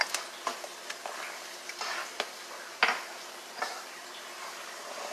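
A spoon stirring hot milk in a metal saucepan, with scattered light clicks and taps against the pot; the sharpest tap comes about two and a half seconds in.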